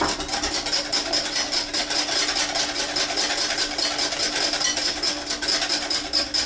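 Wire balloon whisk beating double cream by hand in a glass bowl: a fast, even rhythm of wire strokes scraping and clicking against the glass, which stops near the end.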